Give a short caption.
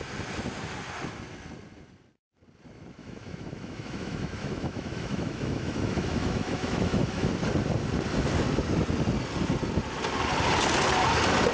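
Motorcycle running at road speed, its engine under a steady rush of road and wind noise.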